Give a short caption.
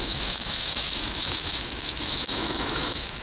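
Rustling handling noise with light clicks and ticks from a handheld camera being carried through the rooms.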